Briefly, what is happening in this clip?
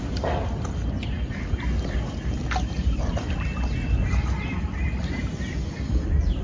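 Outdoor ambience.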